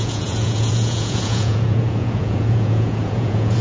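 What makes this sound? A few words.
welding arc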